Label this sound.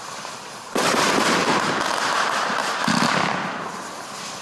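fireworks cake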